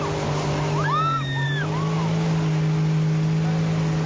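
Sea-Doo GTI jet ski engine running under way at speed, a steady drone that steps up slightly in pitch about two seconds in, with water spray hissing. High, arching squeals from the riders come about a second in and again shortly after.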